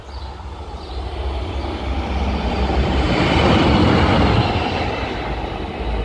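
Class E186 (Bombardier TRAXX) electric locomotive running light, with no wagons, past the listener. Its rolling noise builds, peaks about four seconds in, then fades as it moves away.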